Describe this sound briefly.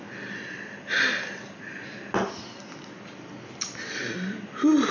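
A man hissing air in and out through his teeth and letting out two short wordless groans.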